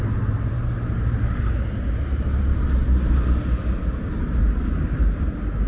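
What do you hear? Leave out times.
Steady noise of car traffic passing on a multi-lane road, tyre and engine sound blending into a continuous wash with a strong low rumble.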